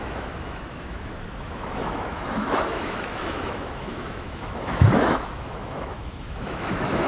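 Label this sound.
wind and water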